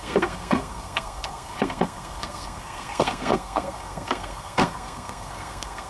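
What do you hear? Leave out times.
Ratchet strap being cinched down around a wooden hive box: a run of sharp clicks coming in uneven groups, some louder than others.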